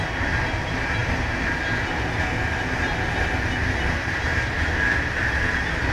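Train running along the track, heard from inside the train: a steady rolling rumble with a constant high hum over it.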